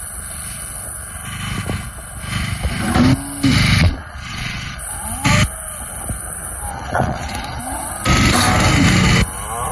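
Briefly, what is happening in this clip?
Cattle in a hydraulic squeeze chute calling several times in short bellows, among sharp metal clanks and bangs from the chute's gates.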